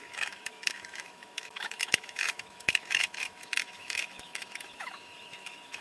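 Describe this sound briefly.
Screwdriver working screws out of a plastic turntable base: many light, irregular clicks and small metallic rattles of the screws and driver.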